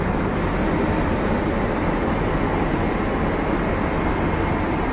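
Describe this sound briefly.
Steady in-flight cabin noise of a Boeing 747-8 airliner, a constant rush of airflow and engines.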